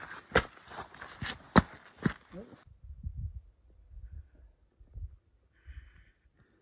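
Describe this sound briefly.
Footsteps on a rocky, mossy mountain trail, heard as uneven knocks and scuffs with rustling over them, as someone walks while holding the camera.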